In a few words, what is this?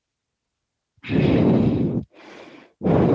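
breathing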